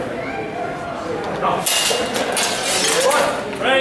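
Steel practice swords clashing in a fencing exchange: a quick run of sharp metallic clinks from about two seconds in, lasting about a second and a half, with voices calling out around them.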